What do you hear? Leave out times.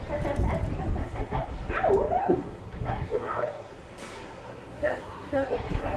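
Indistinct voices of people nearby, coming and going in short stretches, over a low rumble.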